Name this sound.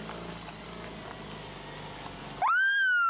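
ambulance siren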